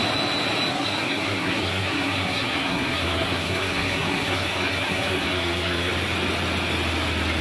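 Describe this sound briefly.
Heavy diesel engines of a loaded Hino FM 260 JD truck and the machine towing it, labouring as the truck is dragged by cable through soft, slippery mud.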